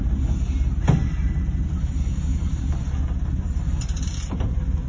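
Diesel locomotive engine running steadily, heard from inside the cab as an even low throb. A single sharp knock comes about a second in, and a brief hiss about four seconds in.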